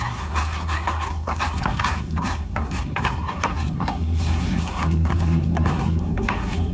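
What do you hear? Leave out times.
Spoon stirring a garlic marinade in a shallow tray: liquid sloshing, with frequent small clicks and scrapes of the spoon against the tray.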